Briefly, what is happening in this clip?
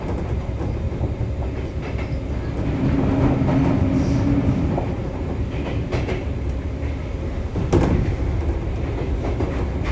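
Sotetsu 9000 series electric train running.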